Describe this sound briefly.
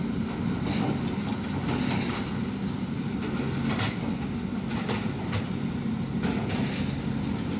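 Demolition excavator working: the diesel engine drones steadily under load, while irregular clanks and crashes come from the attachment breaking and dropping building debris.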